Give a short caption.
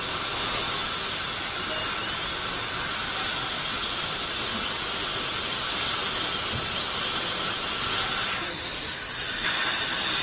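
High-speed dental air-turbine drill cutting through an old dental bridge to section it, a continuous hiss of air and water spray under a high whine whose pitch dips and recovers again and again as the bur bites.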